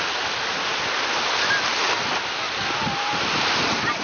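Steady wind noise buffeting the camcorder microphone over choppy, whitecapped lake waves washing in.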